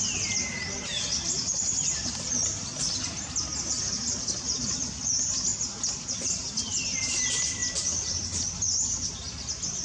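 Steady high-pitched chirping of birds and insects. Two whistled calls slide down and level off, one near the start and one about seven seconds in.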